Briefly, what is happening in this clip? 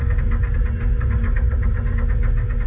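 Demolition derby car's engine running steadily, heard from inside the car: a deep, loud low rumble with a fast, even ticking over it.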